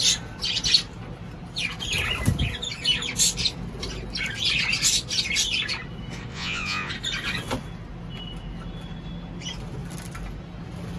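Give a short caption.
Cockatiels chirping and calling in several busy bursts, with a quieter stretch in the latter half.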